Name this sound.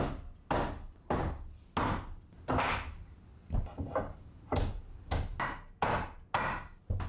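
hammering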